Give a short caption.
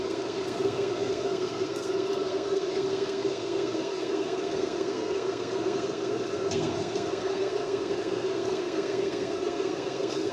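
Bread pakoras deep-frying in a large kadai of hot oil: a steady sizzle with a few sharp pops.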